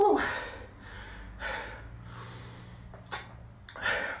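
A man breathing hard after high-intensity interval exercise: a loud gasping breath about a quarter second in, then deep breaths about every two seconds, with a short click in between.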